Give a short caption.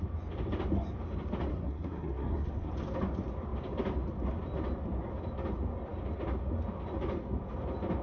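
Cabin running noise of a JR West 273 series limited express electric train at speed: a steady low rumble with irregular clicks as the wheels pass rail joints.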